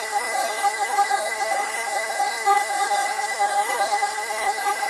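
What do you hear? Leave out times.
Long-tail boat engine running steadily, sped up by the time lapse so it sounds as a high, drill-like whine.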